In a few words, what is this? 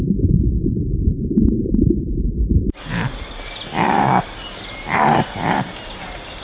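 animal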